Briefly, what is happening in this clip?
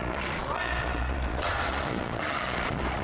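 Inline hockey play in a large indoor rink.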